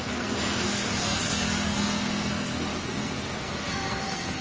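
Steady background hum and hiss, with no distinct events.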